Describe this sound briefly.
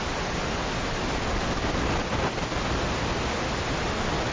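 Loud, steady hiss of static from an analog FPV video link's audio channel, recorded through a Fat Shark Dominator2 headset, with no clear motor or voice in it.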